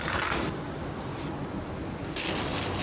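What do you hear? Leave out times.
Close-up kitchen food-prep sounds: metal tongs clicking against a frying pan as toast is turned.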